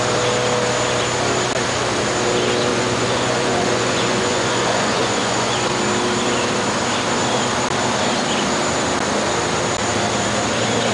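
Steady hiss with a thin, high, unchanging whine over it and faint low hum lines, with no distinct events.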